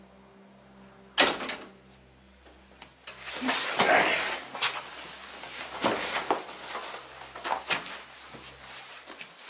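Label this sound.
scuffle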